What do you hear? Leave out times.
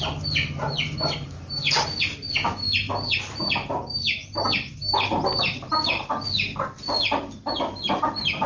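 Young Aseel chickens peeping.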